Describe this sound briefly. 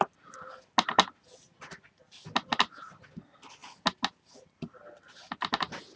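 Clear acrylic stamp block tapped on an ink pad and pressed onto cardstock over and over.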